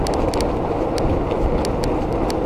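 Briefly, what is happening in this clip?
Bicycle, a 1997 Giant Iguana 650b commuter, riding at a steady cruising speed: a continuous rush of tyre and wind noise with frequent irregular clicks and rattles.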